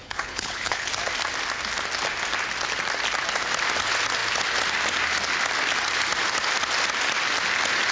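Audience applauding: many hands clapping, swelling over the first couple of seconds and then holding steady.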